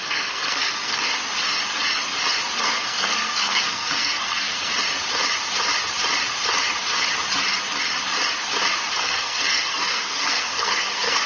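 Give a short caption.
HO scale model double-stack intermodal freight train running fast past the microphone, its wheels clattering in a steady rhythm on the track.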